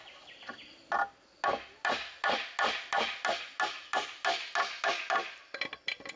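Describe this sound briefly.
Repeated hard strikes of a hand tool on wood.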